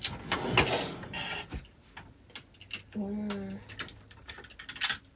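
Sunglasses and their cases clicking and clattering lightly as they are picked up and handled, with a short breathy burst about half a second in and a brief hummed "mm" near the middle.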